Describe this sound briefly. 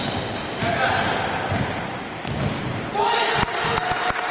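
Live basketball play in a gym hall: the ball bouncing, sneakers squeaking on the court floor, and players calling out, all echoing in the hall.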